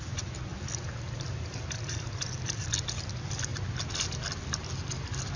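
Short crackly rustles in quick clusters as baby macaques paw and pull at a dry yellow leaf, over a steady low hum.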